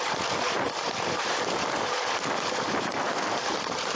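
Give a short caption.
Fairmont speeder (rail motorcar) running along the track: a steady rush of steel wheels on the rails and wind.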